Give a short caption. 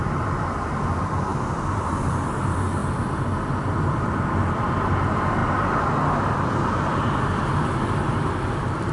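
Steady road and tyre noise of a car driving along city streets, with the engine low underneath, heard from inside the cabin.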